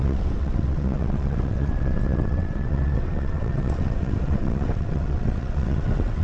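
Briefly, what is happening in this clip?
Wind buffeting the microphone of a camera on a moving e-bike, a loud steady low rumble with city traffic underneath.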